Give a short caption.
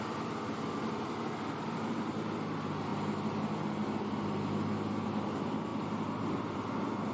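Diesel engine of a Hino tractor unit hauling a loaded container, running steadily under load as the truck climbs a steep hill and comes past close by, with other road traffic.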